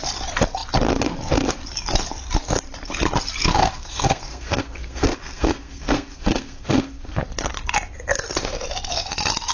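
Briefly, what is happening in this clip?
Thin discs of ice being bitten and chewed close to a lapel microphone.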